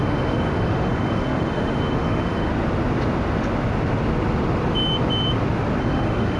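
Tractor engine and John Deere round baler running steadily under load, heard from inside the tractor cab. About four and a half seconds in come two short, high-pitched beeps from an alert in the cab.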